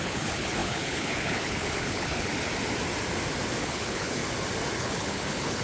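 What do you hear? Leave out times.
Whitewater of a swollen mountain stream rushing and churning between boulders.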